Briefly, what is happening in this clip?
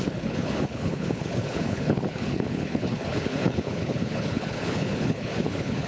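Passenger train carriage running along the track, a steady rushing rumble of wheels on rails with clattering as it crosses joints and switches, heard from the carriage window.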